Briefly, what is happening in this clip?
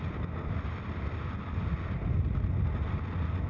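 Freefall wind rushing over a camera microphone.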